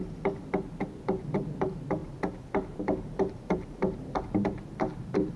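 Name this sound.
wood striking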